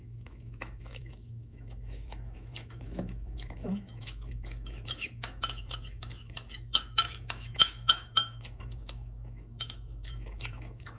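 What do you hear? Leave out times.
Close-miked eating: soft chewing and mouth sounds.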